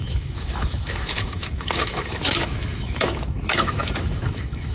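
A small campfire of dry sticks being tended by hand: a few sharp, irregular snaps and clicks over a low steady rumble.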